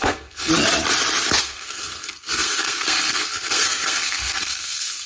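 Inflated plastic air-cushion packing squeezed and crinkled in the hands, with two sharp pops a little over a second apart near the start as its air cells burst, then continuous crinkling of the plastic.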